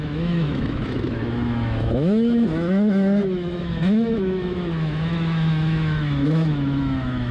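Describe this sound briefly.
Two-stroke engine of a KTM SX 125 motocross bike revving up and falling back over and over, with quick rising sweeps in pitch as the throttle opens and closes around the track.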